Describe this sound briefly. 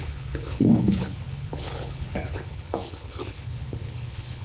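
Wooden spatula stirring and scraping masala frying in oil in an aluminium pot.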